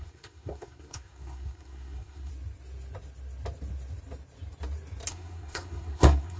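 Handling noise from a touchscreen point-of-sale computer's plastic casing being lifted and shifted on its stand: scattered light clicks and knocks, with one louder knock near the end, over a low steady hum.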